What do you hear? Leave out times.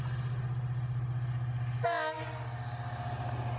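WDP-4 diesel-electric locomotive approaching with its coaches, the engine drone growing steadily louder.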